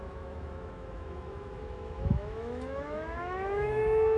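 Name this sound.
siren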